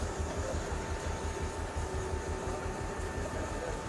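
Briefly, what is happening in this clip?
Steady low rumble of a sportfishing boat's engines under way, mixed with wind on the microphone and sea wash.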